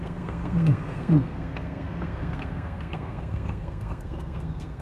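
A man eating with his mouth full makes two short falling "mmm" hums around a second in, with faint clicks and smacks of chewing later on, over a steady low hum.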